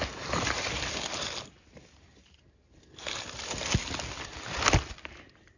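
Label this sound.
dry leaves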